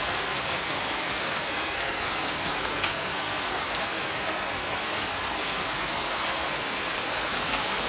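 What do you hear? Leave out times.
Steady rain falling on roofs and a flooded street, an even hiss with occasional sharp drop ticks close by.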